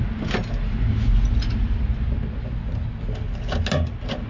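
A few short clicks and taps of metal pliers being set onto a fuel-line fitting on a car's fuel pump cover, over a steady low rumble.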